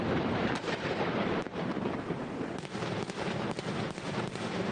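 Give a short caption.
Italian daytime fireworks.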